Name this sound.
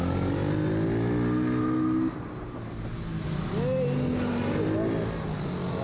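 pit bike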